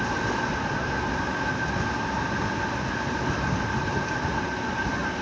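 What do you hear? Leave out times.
Fiat ALn668 diesel railcar running at speed on single-track line, heard from inside the car: steady engine and wheel-on-rail noise with a constant high whine.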